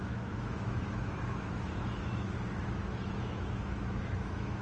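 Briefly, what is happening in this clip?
Steady low background rumble with a low hum underneath, even throughout, with no distinct knocks or voices.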